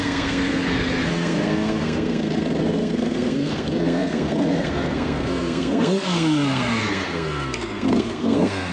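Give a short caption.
Kawasaki KX dirt bike engine running under a rider on a trail, its pitch rising and falling with the throttle.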